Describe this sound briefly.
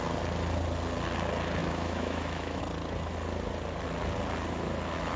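Helicopter running on the ground with its main rotor turning, a steady, loud drone with a deep, even low pulse, before lift-off.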